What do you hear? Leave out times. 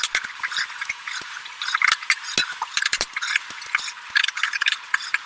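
Irregular sharp clicks and light scrapes of a hand tool working the fasteners of a DeWalt 735X thickness planer's side cover.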